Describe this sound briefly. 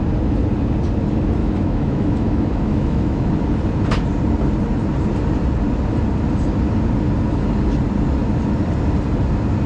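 Steady low rumble inside the cabin of an Airbus A319 in flight: engine and airflow noise heard from a window seat over the wing, with a few faint clicks now and then.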